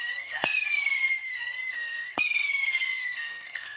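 Whistling ground firework going off: a shrill whistle that slides slowly down in pitch, then restarts with a sharp crack and a jump back up, three times about a second and a half apart.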